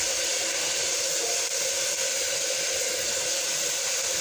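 Onions, ginger-garlic paste and ground spices frying in hot oil in an open pressure cooker, giving a steady sizzle. A single short knock near the end.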